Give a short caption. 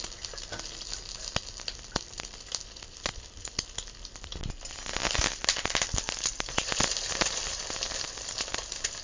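An egg frying in hot mustard oil in an aluminium kadai: steady sizzling and crackling full of small pops.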